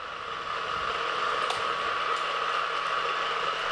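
Motorised booster of a Hot Wheels Criss Cross Crash track, switched on and spinning, giving a steady electric whir that grows louder over the first second and then holds.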